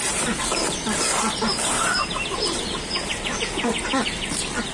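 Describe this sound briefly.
Farmyard poultry calling, with many short repeated calls.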